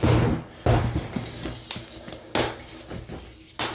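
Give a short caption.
Gloved hands crushing Picsil gym chalk.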